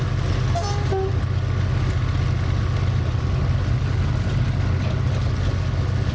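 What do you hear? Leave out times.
Diesel-electric locomotive EGM621 running steadily, heard from inside the cab.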